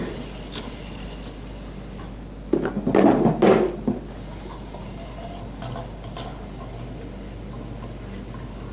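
A short flurry of knocks and rattles on a tabletop, from about three to four seconds in, as the small plastic-and-metal robot is handled and set down on the mat. Otherwise only faint, steady room tone.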